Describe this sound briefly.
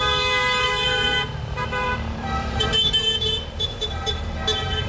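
Small classic Fiat 500 cars driving past in a slow procession, their engines giving a steady low rumble, with car horns tooting.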